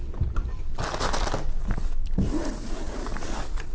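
Close-miked mouth sounds of someone chewing soft glutinous rice dumplings in brown sugar syrup, coming in uneven noisy bursts with small clicks.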